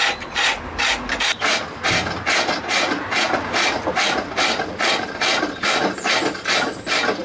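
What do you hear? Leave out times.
A hand-held turning tool cutting a spinning wooden bowl blank on a foot-powered pole lathe.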